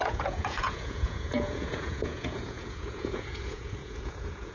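A metal spoon scrapes and clinks against a metal bowl as beaten eggs are tipped into a hot saucepan of greens, with a couple of sharper clinks a second or two in. Under this, a soft steady sizzle of the food cooking and the stirring in the pot.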